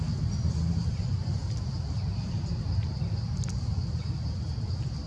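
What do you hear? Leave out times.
A steady, high-pitched drone of insects, over a constant low rumble, with a few faint clicks.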